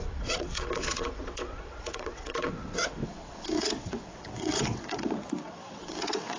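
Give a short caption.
Sharp clicks and knocks of screws and lumber being handled, with a few short bursts as a cordless drill drives screws into a 2x4 wood frame.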